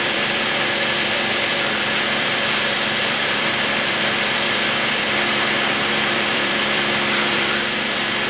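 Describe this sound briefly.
Dremel rotary tool spinning a small cutter at high speed as it routes MDF: a steady high whine with a hiss of cutting over it.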